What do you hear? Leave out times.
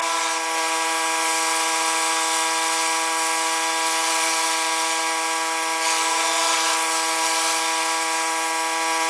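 Pressure washer running steadily with a constant pitched whine over the hiss of spray, as a rotary surface cleaner is pushed across concrete.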